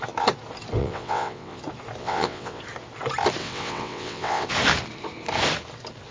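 A wrench tightening the oil filter housing cap on a 2013 Chevy Trax's 1.4 L engine, just to snug: irregular tool clicks and scrapes, about one a second.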